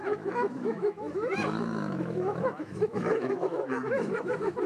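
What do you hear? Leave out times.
Spotted hyenas and a lion fighting at a buffalo carcass: a dense din of many overlapping hyena squeals and growls, with lion snarls among them.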